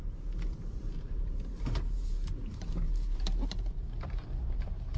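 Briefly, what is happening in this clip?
Car running, heard from inside the cabin as a steady low rumble, with scattered clicks and knocks of things being handled in the car.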